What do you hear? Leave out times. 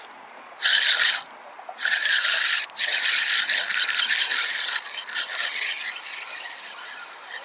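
Spinning reel being cranked in several short spurts, a high rasping whir from the reel turning and the line winding onto the spool.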